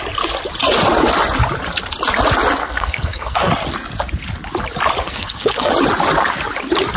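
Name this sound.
canoe paddle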